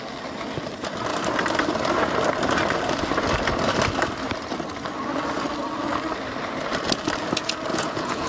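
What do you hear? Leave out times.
Lectric XP 3.0 e-bike riding on a rough desert trail: the rear hub motor whines under power, its pitch shifting a little with speed, over the steady noise of fat 20-by-3-inch tyres on gravel and frequent sharp rattles and clicks from the bike.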